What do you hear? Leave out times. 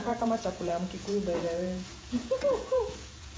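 Chicken sizzling in a pan on low heat while it is stirred, with a few knocks of the utensil against the pan. A wavering pitched sound comes and goes over it.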